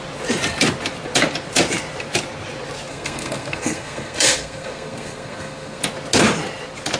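Plastic clicks and knocks of a refrigerator's push-fit water-line connectors being handled and snapped back together. Irregular taps throughout, with two sharper clicks about four and six seconds in.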